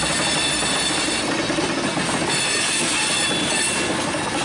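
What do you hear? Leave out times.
Freight train of tank cars rolling past, a steady loud rumble and rattle of wheels on rail.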